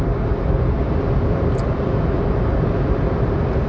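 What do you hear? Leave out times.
A car cruising at highway speed: steady tyre and road rumble with a faint, even drone running through it.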